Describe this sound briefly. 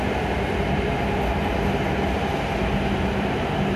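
E7 series Shinkansen trainset pulling out of a station platform.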